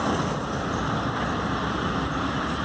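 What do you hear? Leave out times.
Steady road traffic on a multi-lane highway: the mixed rumble of engines and tyres from passing vehicles.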